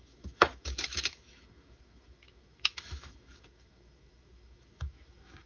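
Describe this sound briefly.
Small scissors snipping a sticker strip and metal tweezers clicking and tapping as stickers are placed on a paper journal page: scattered light clicks.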